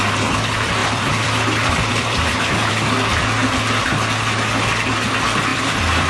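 Bathtub filling from the tap: a steady rush of running water pouring into the tub.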